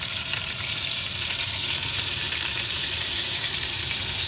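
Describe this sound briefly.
Hot oil sizzling and crackling steadily as a whole boiled lobster is lightly fried in a pot, with a faint steady hum underneath.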